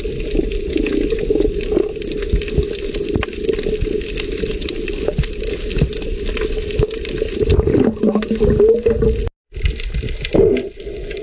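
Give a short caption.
Muffled water sloshing and gurgling heard underwater, through a submerged camera, with irregular surges of swirling water.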